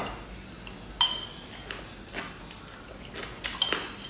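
Metal spoons clinking and scraping against ceramic plates during a meal: a few sharp clinks, the loudest about a second in and a quick pair near the end.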